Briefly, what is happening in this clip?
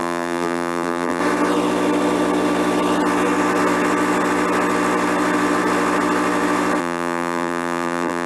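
Top Craft TCK 182 small portable air compressor running with a steady buzzing hum. It has apparently no air tank, so it has to run nonstop to deliver air.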